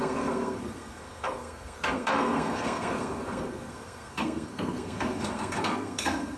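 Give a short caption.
A long-handled masonry hoe knocking and scraping against a steel roof beam.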